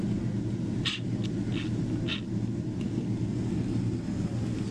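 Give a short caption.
Steady low rumble inside the cabin of a Boeing 777-200LR as it taxis, from its idling engines and rolling gear. A few brief faint clicks stand out over it.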